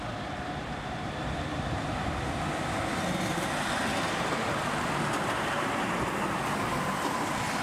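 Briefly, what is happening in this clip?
Pneumatic-tyred guided trams running on a city street: a steady rumble of tyres and motors that swells as a tram approaches, with road traffic.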